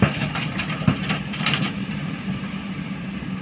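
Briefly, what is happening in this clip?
Diesel engines of Kobelco hydraulic excavators running steadily as they dig and load earth.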